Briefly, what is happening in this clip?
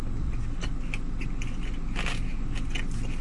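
Close-up chewing of a crispy bacon sandwich: a run of small crunches and mouth clicks.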